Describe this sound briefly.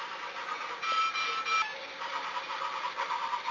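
Mr. Christmas motorized toy roller coaster running, its cars and chain lift making a steady rapid clattering on the plastic track.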